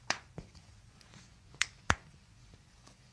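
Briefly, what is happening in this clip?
Foot and toe joints cracking under a chiropractor's manipulation.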